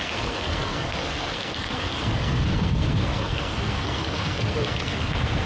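Steady rushing of a mountain stream, an even hiss of flowing water.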